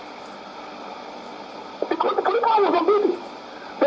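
Shortwave AM broadcast on a Sony ICF-2001D receiver: steady reception hiss with faint steady tones in a gap in the talk, then a voice speaking through the radio for about a second, halfway in.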